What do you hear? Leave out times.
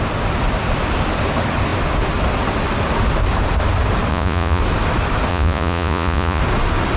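Heavy rain pouring down in a storm, a dense, steady hiss.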